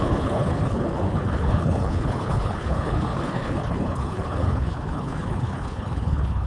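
Steady wind rush and road noise of a moving motorcycle, heard from the pillion seat with wind buffeting the phone's microphone.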